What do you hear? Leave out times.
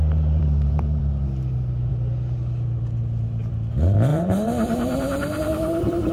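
A car engine runs low and steady.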